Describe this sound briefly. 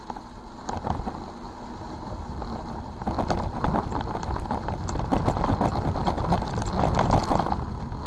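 Mountain bike being ridden along a rough dirt trail: wind rumble on the microphone and the bike rattling and knocking over the ground.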